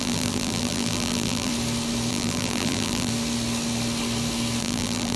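Steady electrical hum with a low throb pulsing underneath, a few times a second.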